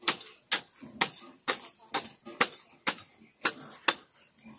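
A hand tool chopping into the ground in a steady rhythm of about two strikes a second, stopping near the end: weeds being cleared from the field before ploughing.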